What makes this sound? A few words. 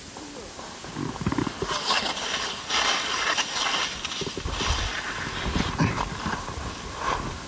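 skis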